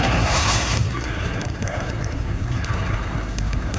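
A rake scraping and rustling briefly through dry leaves in the first second, then near silence.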